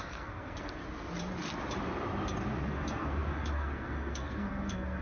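Kubota GH200 single-cylinder OHV petrol engine on a TR90 tiller running at idle, a steady low hum that grows a little stronger about two-thirds of the way in, with light irregular ticking a few times a second.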